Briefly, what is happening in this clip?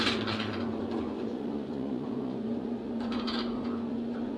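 Inside a ZiU-682G trolleybus under way: a steady electrical hum over road rumble and body rattle.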